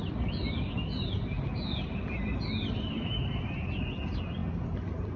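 A small bird chirping: a quick series of about five short falling chirps, then a brief twitter, over steady outdoor background noise.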